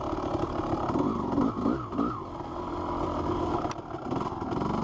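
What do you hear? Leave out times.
Honda CR250R single-cylinder two-stroke dirt bike engine being ridden hard, revving up and falling back over and over as the throttle is worked.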